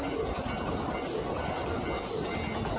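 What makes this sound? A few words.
train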